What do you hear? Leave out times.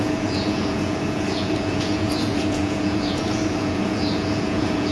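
Engine oil being poured from a plastic bottle through a funnel into a motorcycle engine.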